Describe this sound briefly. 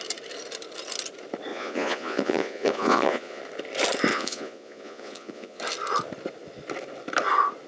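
Irregular scrapes, clicks and rustles close to the microphone, the movement and gear-handling noise of a climber on a via ferrata.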